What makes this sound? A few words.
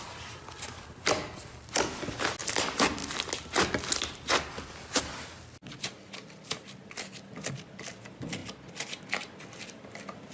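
slime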